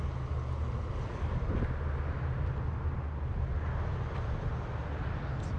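Steady low rumble of road traffic, with an even hiss above it and no clear single event.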